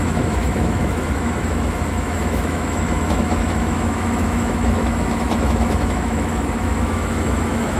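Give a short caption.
Caterpillar 12H motor grader's diesel engine running steadily under working load, heard from inside the cab as the grader drives along moving material with its blade.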